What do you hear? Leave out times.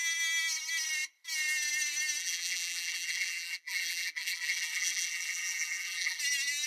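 Hand-held Dremel-style rotary tool running at high speed, its small bit working into a pin in the wooden handle panel of an antique pipe wrench.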